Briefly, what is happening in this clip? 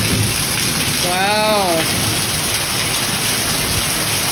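Heavy monsoon rain pouring down steadily.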